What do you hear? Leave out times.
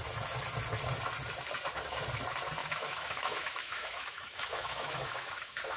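Water running and splashing steadily, broken by three brief dropouts.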